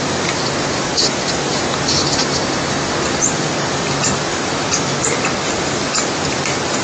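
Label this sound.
clicks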